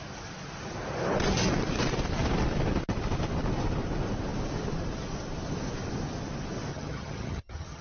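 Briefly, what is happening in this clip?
Chemical plant explosion recorded on a phone.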